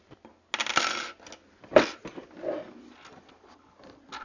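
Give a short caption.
Small metal clicks, taps and scrapes of M5 screws being started and turned with a hex key into the base of a 3D printer, scattered through with short pauses.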